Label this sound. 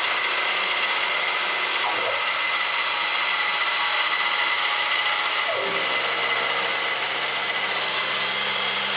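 milling machine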